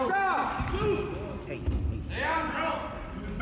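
Shouting voices in a large gym hall, with a couple of dull low thuds about a half and one and a half seconds in.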